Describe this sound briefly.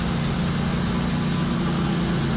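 Woodmizer LT15 Go bandsaw mill's gas engine running steadily under load while the band blade saws a board off an oak cant, one long continuous cutting pass.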